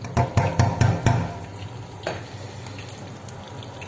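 A slotted spoon stirring in a stainless steel stockpot, knocking against the pot about five times in the first second and a half and once more a little after two seconds in. Underneath is a steady sizzle of eggplant cubes frying in oil.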